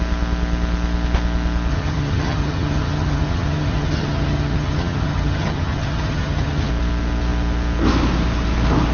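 Steady electrical mains hum with faint scattered ticks; about eight seconds in, brief handling sounds as a priest brings a vessel back to the altar.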